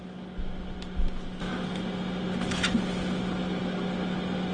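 A steady low hum, joined by a faint hiss about one and a half seconds in, with a few small clicks of handling.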